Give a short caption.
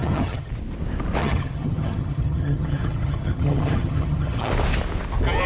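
Skis running fast through deep powder snow, with wind rushing over the helmet-camera microphone as a steady rumble that swells and eases with speed.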